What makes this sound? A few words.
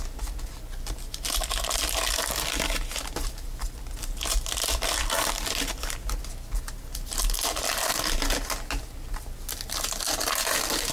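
card pack wrapper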